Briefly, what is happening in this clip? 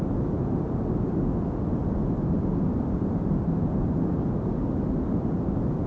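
Steady low rumble of a jet airliner in cruise heard from inside the cabin: engine and airflow noise.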